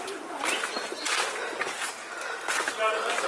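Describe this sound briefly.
Footsteps on stone steps and a path scattered with dry fallen leaves, a run of irregular short footfalls and scuffs.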